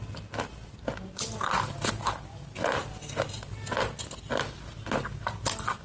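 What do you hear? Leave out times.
Close-up crunching and chewing of a water-soaked brittle stick.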